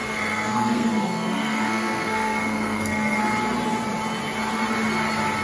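Sanitaire commercial upright vacuum cleaner running on carpet: a steady motor whine with a hum underneath, its pitch wavering slightly as it is pushed back and forth.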